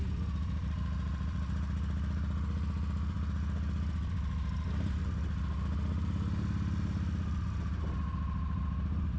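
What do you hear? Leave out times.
Cruiser motorcycle engine running steadily while the bike is ridden.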